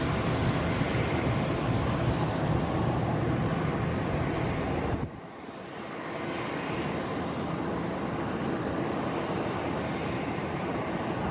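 Boeing 787 Dreamliner airliner on final approach with its landing gear down: a steady jet engine noise. The sound dips suddenly about four and a half seconds in and returns with less of the deep rumble.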